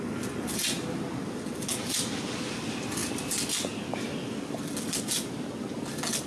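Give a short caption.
A macaque biting and chewing a fibrous sugarcane stalk: sharp, crisp crunching snaps, often in quick pairs, over a low steady background hum.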